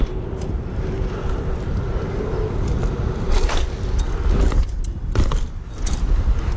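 BMX bike rolling over asphalt and concrete: a steady low rumble of the tyres on the ground, with the chain and loose parts rattling in short bursts a few times, mostly in the second half.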